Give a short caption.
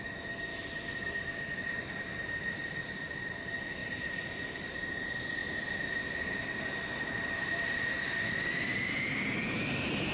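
Solo Türk F-16 fighter's jet engine whining at taxi power.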